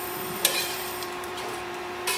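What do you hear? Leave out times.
Cooking utensil sounds: a few sharp clinks and knocks of a metal spatula and knife against a frying pan and cutting board.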